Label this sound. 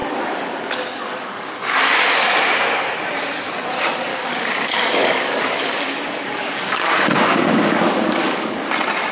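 ice skates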